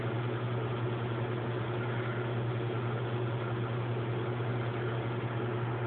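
Steady low hum under an even hiss, like a running fan or appliance, unchanging throughout.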